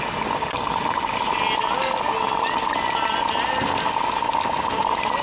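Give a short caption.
Steady sound of running water.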